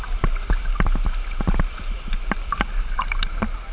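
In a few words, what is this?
waterfall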